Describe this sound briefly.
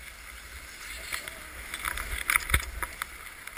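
Snowboard sliding and scraping over packed snow, heard from a camera on the rider, with a low rumble of wind on the microphone and scattered clicks.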